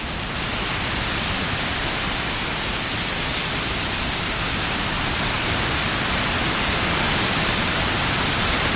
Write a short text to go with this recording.
a beautiful summer evening on Tempelhofer Feld, ancient airport area, under a birch tree, a strong wind is blowing from direction west, tried to protect he mics as good as possible, in order to get a bit of that wind recorded. (Sony PCM D50, Primo Em172)